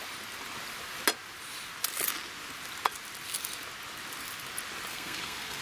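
A few sharp clicks and light taps over a faint steady hiss, from a fork on a metal frying pan and a small wood fire crackling in a box stove.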